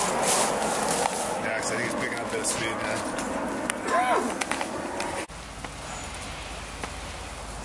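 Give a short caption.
Muffled, indistinct voices over heavy low rumble from wind and handling on the microphone, with the sound changing abruptly a few times.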